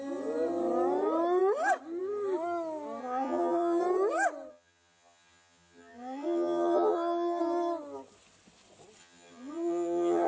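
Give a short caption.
A group of spotted hyenas calling over one another in wavering, gliding whoops and wails, with several sharp rising cries.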